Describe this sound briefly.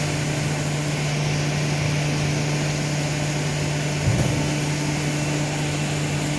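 High-pressure processing machine running.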